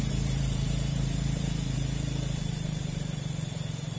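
A vehicle engine running at a steady low pitch, slowly fading away.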